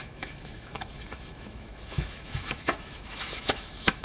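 Tarot cards being handled and turned over by hand: scattered light clicks and card snaps, more of them in the second half, with a couple of soft thumps about halfway through.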